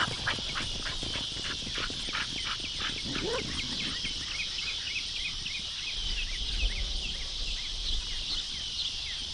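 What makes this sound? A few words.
dog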